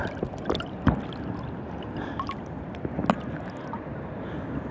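Sea water sloshing and splashing around a swimmer as he moves through it, with a few short, sharp splashes.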